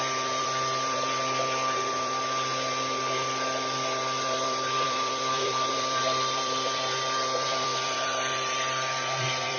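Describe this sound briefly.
Backpack power sprayer (Bolo pump) running steadily at one even pitch while it sprays liquid onto crops.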